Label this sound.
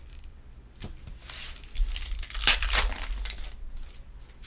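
pack wrapper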